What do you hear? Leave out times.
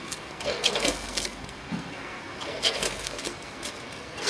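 Multihead weigher running, discharging batches of foil-wrapped chocolate pralines.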